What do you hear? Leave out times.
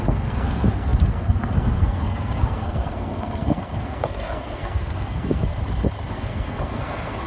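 Wind buffeting the microphone: a loud, uneven low rumble that swells and drops in gusts.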